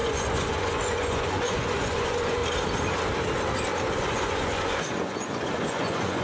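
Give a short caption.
Shantui crawler bulldozer working: its diesel engine running steadily under load, with the steel tracks clattering and a steady squealing whine from the running gear.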